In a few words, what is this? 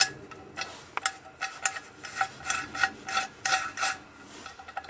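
oil pump gear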